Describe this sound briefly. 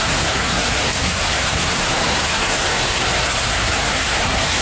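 Steady rain.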